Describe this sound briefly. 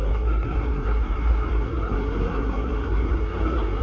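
A vehicle's motor running steadily while travelling along a road, its pitch rising slowly, over heavy wind rumble on the microphone.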